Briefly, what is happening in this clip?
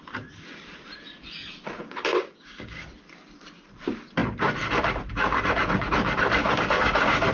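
Pliers and gloved hands working parts off a network switch's circuit board and metal chassis: scattered clicks, snaps and short metal scrapes.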